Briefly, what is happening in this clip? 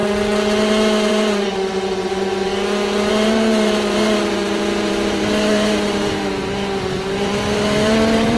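Racing quadcopter's brushless motors and propellers whining, recorded close on the drone itself. The pitch shifts with the throttle.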